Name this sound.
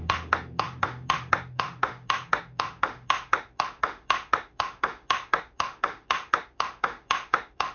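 table tennis ball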